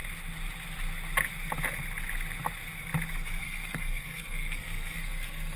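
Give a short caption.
Wind noise from the airflow over a wing-mounted camera on a hang glider in flight, a steady rush with low buffeting and occasional sharp clicks and rattles.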